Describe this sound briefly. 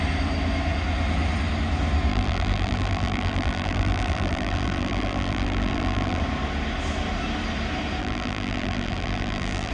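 Freightliner Class 66 diesel locomotive with its two-stroke V12 engine passing at close range, hauling a container freight train.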